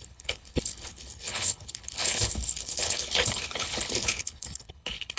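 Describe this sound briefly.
Pieces of costume jewelry (metal chains, pendants and beads) clinking and jangling as they are handled and picked out of a tangled pile.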